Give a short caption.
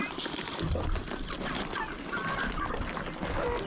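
A flock of brown hens clucking while they crowd in and feed, with many short calls overlapping and scattered sharp ticks.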